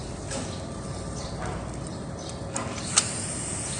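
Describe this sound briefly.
Metal clinks and clacks from a 32-mould wafer ice cream cone machine as batter is loaded into its mould plate and the cone cores are brought into it.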